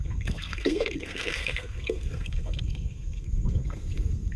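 Water splashing and trickling beside a boat, over a steady low rumble, with a cluster of splashes about a second in.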